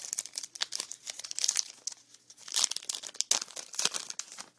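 A baseball card pack wrapper being torn open and crinkled in the hands, an irregular run of sharp crackles.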